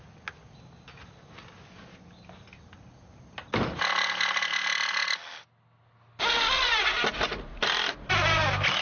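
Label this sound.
chickens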